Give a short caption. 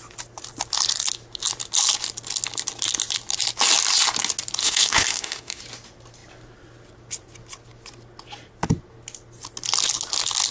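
Hockey card pack wrappers being torn open and crinkled, in three bouts of crackling, with a couple of single knocks between.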